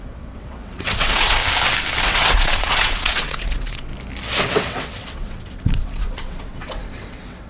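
Plastic wrapping crinkling and crumpling for about three seconds, followed by a few light knocks and rustles.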